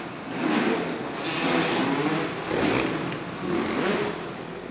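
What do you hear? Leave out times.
Motocross bikes riding the dirt track, engines revving up and dropping back again and again as the riders work the throttle over the jumps, with more than one bike running at once.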